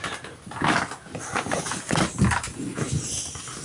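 Handling noise of a phone held close up in a cramped hiding spot: scattered rustles and soft knocks, with one sharper knock about two seconds in.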